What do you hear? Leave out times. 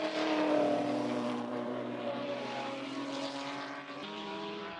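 Racing cars' engines at speed on a circuit.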